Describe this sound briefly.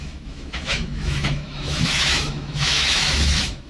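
Hands smoothing fabric laid flat on a cutting table.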